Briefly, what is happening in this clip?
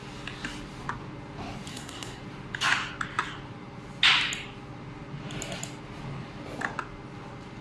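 Keys tapped on a computer keyboard and mouse clicks, sparse and irregular.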